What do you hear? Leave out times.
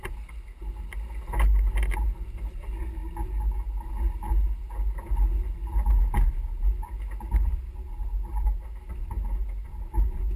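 Sailing yacht underway: wind rumbling on the microphone and water rushing past the hull, with scattered knocks and clicks from deck gear.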